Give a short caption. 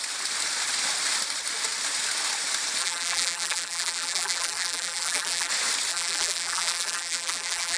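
Small woodland waterfall: a thin stream of water spilling down a rock face into a shallow pool, making a steady, high-pitched splashing hiss.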